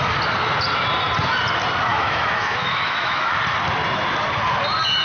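The din of a large hall full of volleyball courts: balls being struck and bouncing over a constant hubbub of voices, with thin high squeaks near the end.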